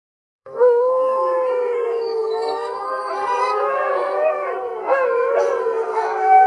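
A pack of wolves howling in chorus, starting about a second in: several voices overlap, each gliding up and down at its own pitch, some high and wavering.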